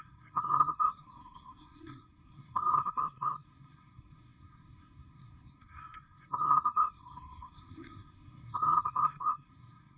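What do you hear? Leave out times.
Zebra dove (perkutut) cooing.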